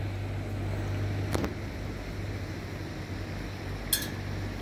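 Steady low outdoor rumble, with a short click about one and a half seconds in and another near four seconds in that carries a brief high chirp.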